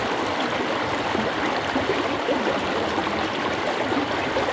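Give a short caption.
Shallow mountain stream running over rocks, a steady rushing and gurgling of water.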